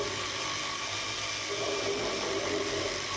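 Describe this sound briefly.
Pneumatic air ratchet running on a nut under a car, a steady hissing whir.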